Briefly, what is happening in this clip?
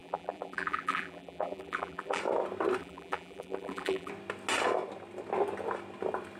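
Chopped pumpkin and gourd pieces being tipped and pushed from a plate into an aluminium pressure cooker.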